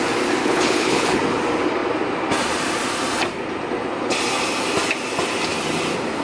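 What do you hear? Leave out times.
Lung Meng converting machine running multilayer material over its rollers: a steady mechanical running noise with hissing.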